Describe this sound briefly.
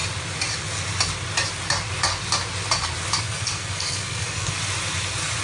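Steel spatula striking and scraping a wok as shredded potatoes are stir-fried.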